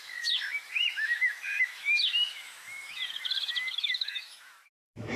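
Small birds chirping and warbling: short, high, quick calls repeated every second or so, with a rapid trill about three and a half seconds in. The sound cuts off suddenly shortly before the end.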